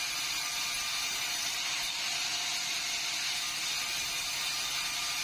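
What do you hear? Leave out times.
Vertical band sawmill running with its blade cutting lengthwise through a meranti log.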